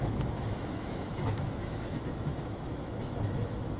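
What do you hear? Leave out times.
Electric commuter train running on rails, heard from inside a carriage.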